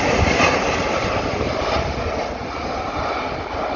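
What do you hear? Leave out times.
Ryanair Boeing 737 MAX jet passing low overhead on final approach.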